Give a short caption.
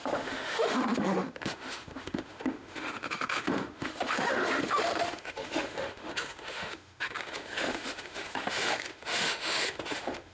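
Cardboard box being opened by hand, with paper and cardboard rustling, scraping and crinkling in irregular spells.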